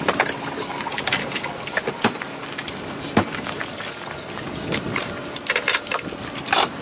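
Scattered knocks and clicks from handling gear by a car: a single heavy knock like a car door shutting, then rattling clicks as an aluminium telescopic pole is picked up off concrete and handled, over a steady outdoor background hiss.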